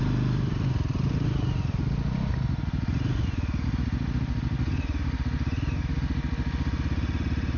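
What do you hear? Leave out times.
Single-cylinder engine of a Yezdi Adventure motorcycle running steadily at low revs while riding off-road.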